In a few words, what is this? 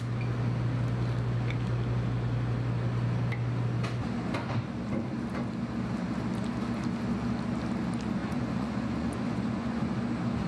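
utensils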